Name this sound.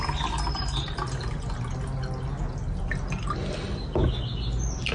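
pouring water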